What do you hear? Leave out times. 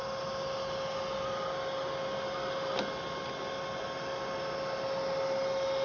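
Neato robot vacuum running on carpet: a steady motor whine with a strong single tone over the hiss of its suction.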